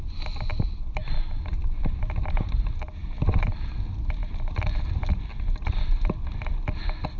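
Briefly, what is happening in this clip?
Mountain bike ridden fast over a dirt forest trail.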